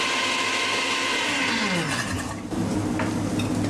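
Countertop blender running on chunks of chorizo and cream, blending them into a chorizo cream. About two seconds in it is switched off: the motor whine falls in pitch as it winds down and stops.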